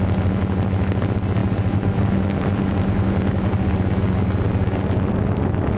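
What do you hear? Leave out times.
Firework bangs and crackles with a falling whistle.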